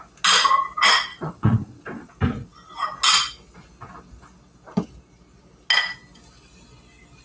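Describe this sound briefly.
Dishes being handled.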